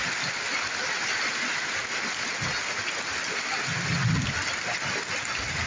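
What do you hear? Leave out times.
Steady rain falling on banana leaves and a roof, an even hiss, with water running off the roof edge.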